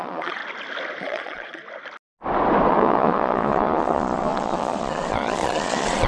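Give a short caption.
Rushing river water.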